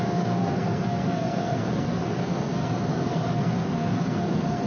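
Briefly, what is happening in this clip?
Automatic car wash machinery running, heard from inside a car.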